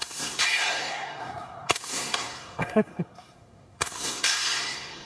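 Several suppressed 9mm shots from a Heckler & Koch MP5A3 fired semi-automatic through a Silencerco Octane 9 HD suppressor. The shots themselves are quiet. Twice, about half a second in and again near the end, a steel gong is hit and rings out with a long, fading, many-toned ring.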